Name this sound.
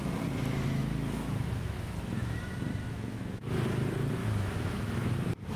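vehicle engine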